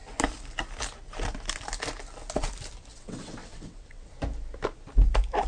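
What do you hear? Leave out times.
Trading-card boxes being handled and opened by hand, with foil wrappers crinkling and tearing and small taps and rustles.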